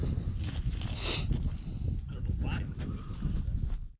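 Steady low rumble of wind buffeting the microphone outdoors, with brief indistinct voices.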